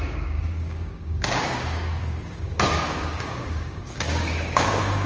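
Badminton rackets striking a shuttlecock in a rally: four sharp hits, the last two close together, each ringing on in the echo of a large hall.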